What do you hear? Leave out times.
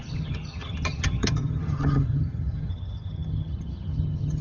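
Small birds chirping repeatedly, with scattered sharp clicks and knocks as the grill's metal band and hinge hardware are handled.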